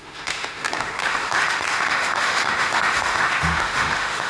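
Conference audience applauding, many hands clapping. The clapping starts about half a second in and thins out near the end.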